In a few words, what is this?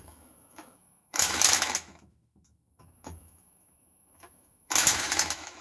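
impact wrench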